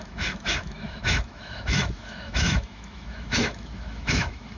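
A person blowing short, sharp puffs of air close to the microphone, about eight irregular puffs, the strongest about two and two and a half seconds in.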